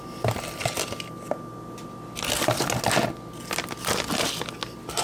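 A few light taps on the counter, then plastic packaging crinkling and rustling as a bag is handled, from about halfway through.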